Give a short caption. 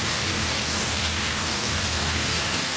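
Heavy rain falling steadily, hissing on hard surfaces.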